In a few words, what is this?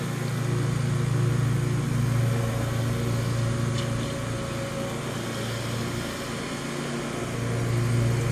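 traffic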